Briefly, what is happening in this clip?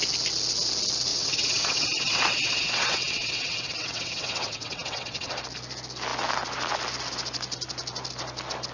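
Several rattlesnakes rattling together: a continuous dry, high buzz that swells and eases, with a few faint knocks in the later half.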